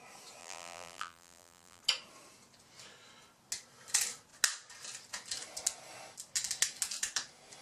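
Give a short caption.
Scissors snipping through Atlantic red crab leg shells, the shells cracking and snapping as they are cut and pulled apart.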